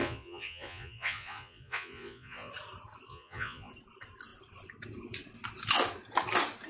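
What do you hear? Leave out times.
Ridged Bingo potato chips bitten and chewed close to the microphone: a run of sharp, irregular crunches with several especially loud bites spread through it.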